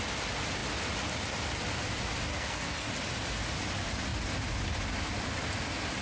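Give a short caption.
Rain falling steadily on trees, lawns and wet paved paths, an even hiss that does not let up.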